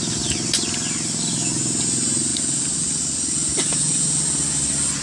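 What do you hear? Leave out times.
Steady low engine drone.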